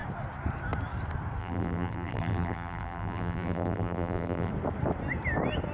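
Open-air ambience at a youth soccer field: steady wind noise on the microphone with faint distant voices and a few short high calls. Two sharp knocks about a second and a half apart cut through it.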